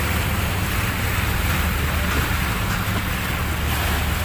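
Speedboat engine running steadily under way, a constant low drone, with wind on the microphone and water rushing past the hull.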